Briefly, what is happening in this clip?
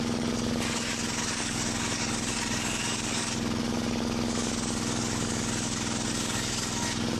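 Homemade engine-driven circular sawmill running with its large circular blade sawing old waru wood into boards. A steady low machine hum runs throughout.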